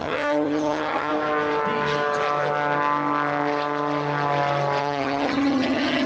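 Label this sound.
propeller airplane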